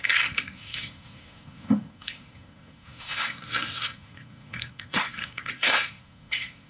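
Parchment baking paper crinkling and rustling in short bursts as hands press and spread batter over it. A few sharp crackles come near the end, the loudest about five and a half seconds in.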